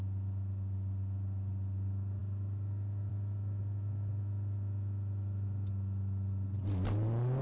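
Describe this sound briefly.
Car engine heard from inside the cabin during a quarter-mile drag run. It gives a few short revs.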